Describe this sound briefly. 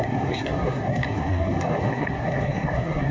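Scuba diver breathing through a regulator underwater. A short high hiss on each inhalation alternates with a bubbling rumble on each exhalation.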